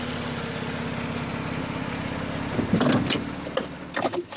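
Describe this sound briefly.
Nissan sedan's engine running steadily at low revs as the car rolls in.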